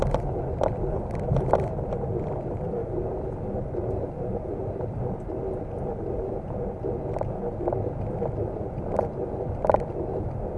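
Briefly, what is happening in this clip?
Flight-deck noise of a Boeing 737NG rolling out on a wet runway in rain: a steady rumble. A few sharp knocks break through it.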